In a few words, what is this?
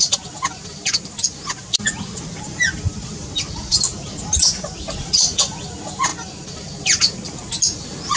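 animal chirps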